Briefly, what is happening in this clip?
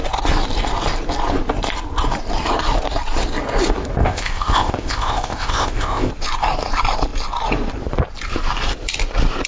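Soft crushed ice being bitten and chewed in big mouthfuls, close-miked: a continuous dense, crunchy crackle.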